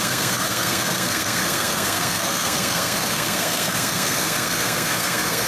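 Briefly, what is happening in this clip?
Shop vac running steadily, drawing air through a homemade air-column separator: a constant rush of air with a steady whine. Scattered ticks come from cracked black walnut pieces knocking about inside the column.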